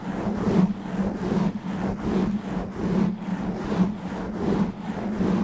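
Natural fingernails scratching fast and hard over a foam microphone windscreen, close to the mic: a dense, rough scratching that swells a little more than once a second.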